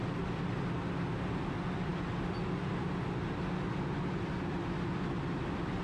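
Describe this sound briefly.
Heavy diesel farm machinery engine running steadily under load, its note holding at one pitch throughout.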